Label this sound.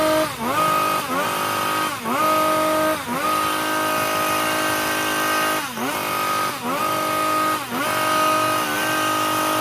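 hedge trimmer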